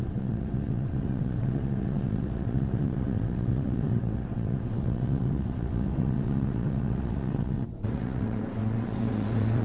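Boat engine running steadily under way, with wind and water noise on the microphone. The sound breaks off for an instant about eight seconds in, and after that a steady low engine hum comes through more clearly.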